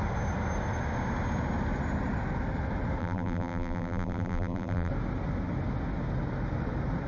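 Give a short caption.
Diesel engine of a long-nose semi tractor running steadily as the loaded flatbed rig pulls slowly away.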